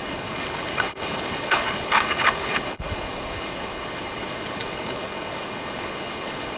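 A handful of light wooden knocks, one sharp click and then a quick little run of taps about two seconds in, as dead poles are set against each other to form a tripod. Then near silence.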